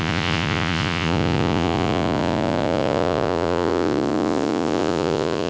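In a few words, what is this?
truck engine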